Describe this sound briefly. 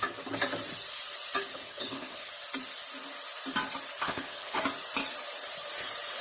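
Sliced onions and tomatoes sizzling steadily in hot oil in a pressure cooker.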